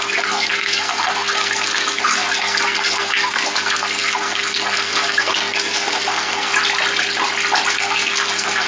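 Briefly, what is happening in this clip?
Homemade tabletop waterfall fountain running: thin streams of water fall from a tube into the basin below in a steady splashing trickle, with a steady low hum underneath.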